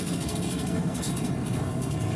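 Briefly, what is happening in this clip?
Route bus engine running as the bus drives, a steady low rumble heard from inside the bus.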